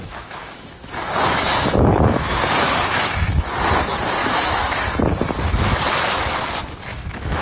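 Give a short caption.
Wind rushing over the microphone of a camera carried by a skier at speed, with the hiss of skis carving on packed snow swelling and fading through the turns and several low buffeting rumbles.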